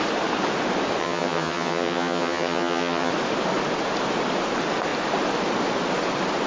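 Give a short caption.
River water flowing, a steady even rush.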